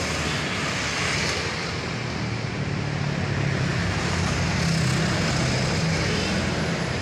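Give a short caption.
Road traffic passing close by: motorcycles, cars and trucks driving past one after another.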